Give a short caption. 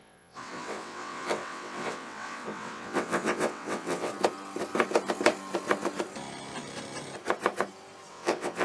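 Kitchen knife chopping rapidly on a plastic cutting board, mincing chillies and carrot.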